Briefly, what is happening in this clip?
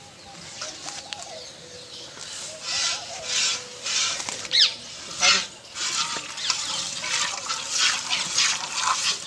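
Cow being milked by hand into a steel bucket.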